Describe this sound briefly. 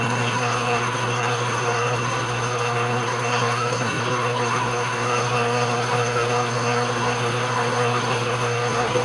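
Metal lathe running steadily, its drive giving a constant low hum with a few steady whining tones, while the spinning chuck turns bar stock against a hand-ground high-speed steel tool bit.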